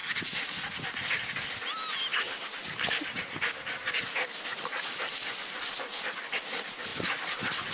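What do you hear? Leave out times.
Lurchers panting and scuffling through long grass as they play, a dense crackle of rustling.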